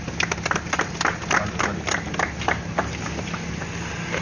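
A small group of people clapping in scattered, irregular claps that die away after about three seconds, over a steady low hum.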